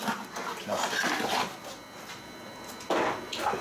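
Clear plastic packaging and cardboard rustling as an item is handled and pulled out of a shipping box, with one loud crinkle about three seconds in.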